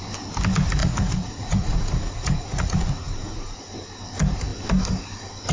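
Computer keyboard being typed on in irregular runs of keystrokes, with a short lull about three and a half seconds in.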